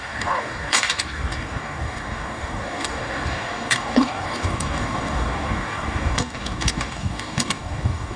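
Stunt scooter rolling on a concrete skatepark with several sharp clacks of the scooter striking the ground, the loudest about half a second in and again past the middle. A brief rush of hissing noise comes near the end.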